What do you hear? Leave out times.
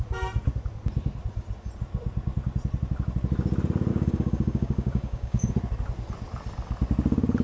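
Royal Enfield Classic's single-cylinder engine running at idle with a steady low beat.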